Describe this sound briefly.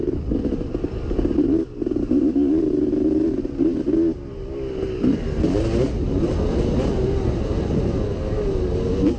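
Pre-1990 Yamaha YZ250 two-stroke motocross bike ridden hard on a dirt track, heard from the rider's point of view. The engine pitch keeps rising and falling with throttle and gear changes, with a few brief drops where the throttle is shut off.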